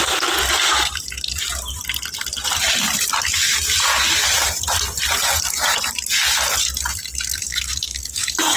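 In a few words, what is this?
pouring water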